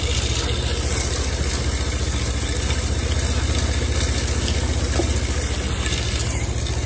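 A vehicle's engine running steadily, a low, even rumble.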